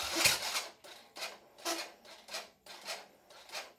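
Honda Supra Fit's electric starter turning the engine over slowly, in uneven pulses about twice a second, after a brief rush of noise at first; the engine does not catch, because the battery is too weak to crank it properly.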